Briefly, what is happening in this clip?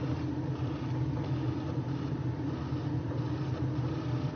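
A Weil-McLain gas-fired hot water boiler running at high fire: a steady low hum and rumble.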